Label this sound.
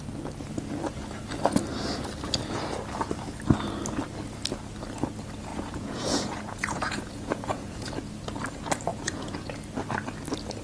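chewing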